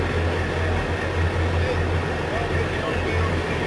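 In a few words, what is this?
armored vehicle engine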